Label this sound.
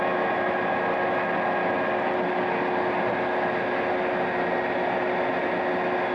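machinery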